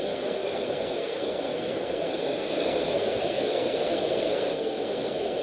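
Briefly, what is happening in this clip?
Steady rush of water pouring over a low-head dam spillway and churning at its foot.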